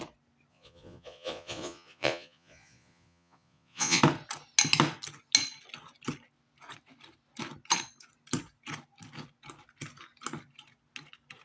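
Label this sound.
spoon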